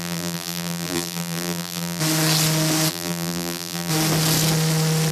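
Hand plane shaving a wooden board, about one and a half strokes a second, each a short swish, stopping a little past halfway through. Underneath is a loud, steady, low machine hum.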